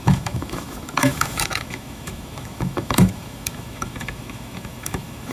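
Irregular sharp clicks and taps of a screwdriver tip and small plastic parts as a connector inside a Mac mini is pried loose.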